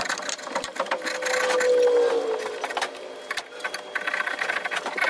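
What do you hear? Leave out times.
Fret saw cutting through a 1-inch-thick wooden handle blank in fast back-and-forth strokes.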